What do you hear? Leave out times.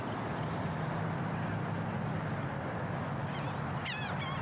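Birds calling: a few short, harsh, honking calls.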